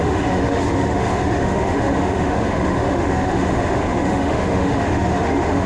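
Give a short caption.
Ikarus 280 articulated bus heard from inside the passenger cabin, its diesel engine running steadily.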